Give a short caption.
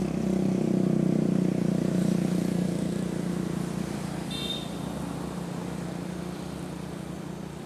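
Diesel engine of a Mercedes-Benz-chassis intercity coach pulling away and driving off across a gravel lot. It starts as a deep steady hum.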